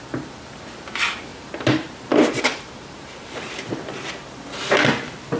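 Handling noise of hands working stranded copper wire ends with a small hand tool: a string of short rubs and clicks, the loudest about halfway through.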